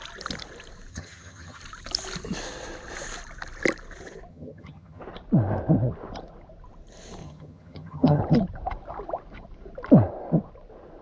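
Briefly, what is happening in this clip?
River water sloshing and gurgling at the surface.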